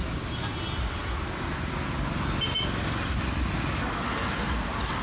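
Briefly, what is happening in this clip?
Street traffic noise: a steady low rumble of passing vehicles, with a few short horn toots.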